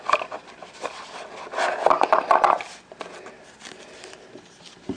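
Small plastic toy figures and the lid of a small box being handled on a tabletop: a string of light clicks and taps with some rubbing, busiest around two seconds in.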